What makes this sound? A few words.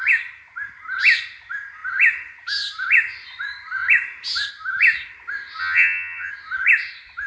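whip-poor-will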